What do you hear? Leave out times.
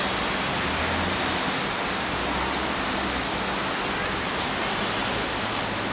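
Steady rushing roar of busy city street traffic.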